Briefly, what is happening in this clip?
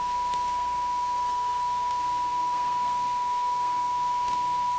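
Broadcast colour-bars test tone.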